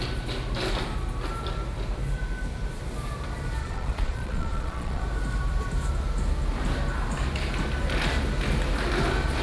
萬華, Taipei City, Taiwan - Underground street